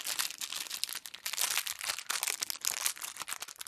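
Thin plastic blind-bag sachet crinkling and crackling without pause as it is handled and opened.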